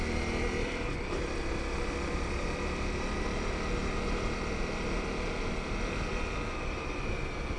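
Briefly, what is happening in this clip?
Honda CRF250L's single-cylinder four-stroke engine running at a steady cruise on the move, with wind rushing over the microphone.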